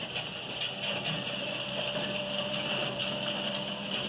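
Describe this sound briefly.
Diesel engine of a JCB compact telescopic loader running under load as it pushes a grader attachment through loose soil, with a steady whine over the engine note. It grows gradually louder as the machine approaches.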